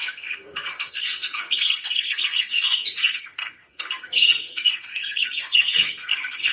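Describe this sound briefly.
Several budgerigars chattering and warbling together: a busy, continuous stream of quick chirps, squawks and clicks, pausing only briefly a few times.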